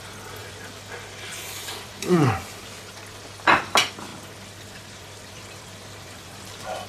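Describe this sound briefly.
Deep-fried food sizzling faintly in a deep fryer over a steady low hum.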